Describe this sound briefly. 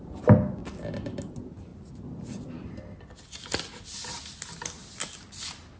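Hand-handling sounds at a work surface.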